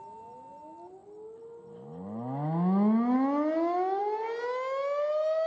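Federal Signal STH-10 outdoor warning siren winding up during a weekly test: starting about two seconds in, its pitch rises steadily from very low and levels off into a loud, steady wail near the end. Before that, a steady tone cuts off about a second in while a fainter siren rises to a steady pitch.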